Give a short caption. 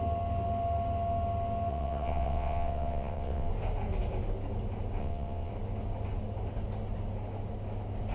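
Electric drives of a ship-to-shore container gantry crane heard from inside the operator's cab: a steady low hum under a high motor whine.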